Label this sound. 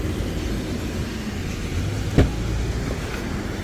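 car door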